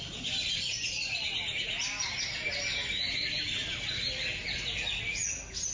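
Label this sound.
songbird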